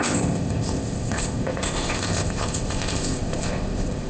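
Handling noise from a circuit board being moved about on newspaper: a short loud rustle right at the start, then faint scattered scratches and light clicks.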